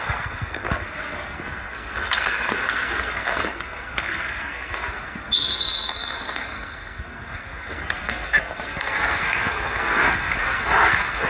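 Hockey skate blades scraping and carving on rink ice, with scattered sharp clacks of sticks and pucks.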